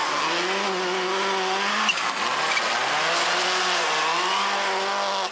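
Subaru Impreza rally car's turbocharged flat-four engine revving hard on a gravel stage. The revs climb and drop several times, with a sudden break about one and a half seconds in and again near the end, over the hiss of gravel thrown up by the tyres.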